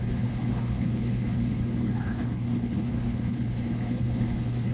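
Steady low machine hum, a constant drone with no change in pitch or level.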